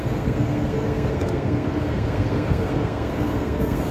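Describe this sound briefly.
Passenger train running along the track, heard from an open coach doorway: a steady rumble and rattle of wheels on rail.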